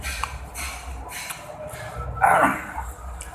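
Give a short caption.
Close-up chewing and mouth smacking of fried instant noodles.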